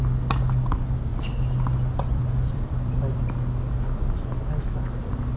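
Outdoor ambience: a steady low hum with a few faint, scattered chirps and clicks.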